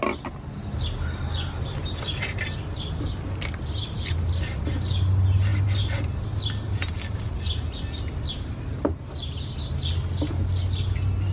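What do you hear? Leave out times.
Steel cleaver chopping through a whole raw chicken onto a wooden stump chopping block.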